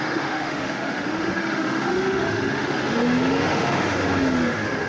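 Off-road prototype's engine running under load while stuck in a water-filled mud trench. It revs up and back down twice in the second half, the second time loudest.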